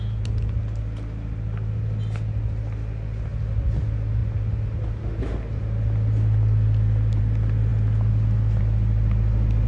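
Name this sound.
engine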